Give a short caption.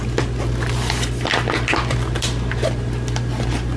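Foil-lined coffee bag crinkling and crackling in the hands as it is worked open.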